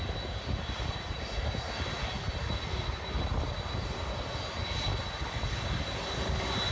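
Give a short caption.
Boeing 767-300's twin jet engines at taxi power as the airliner rolls head-on onto the stand: a steady high-pitched whine over a rumble, growing gradually louder as it approaches.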